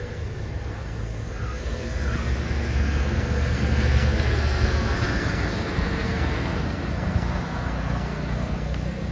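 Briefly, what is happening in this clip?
Outdoor ambience.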